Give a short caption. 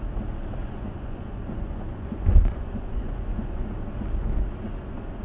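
Low, steady road and engine rumble heard inside a car's cabin while driving on a wet road.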